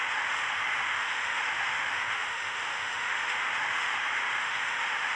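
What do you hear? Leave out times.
Rain falling steadily on a water surface, an even rushing hiss with no breaks.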